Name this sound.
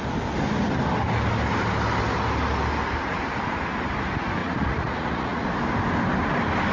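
road traffic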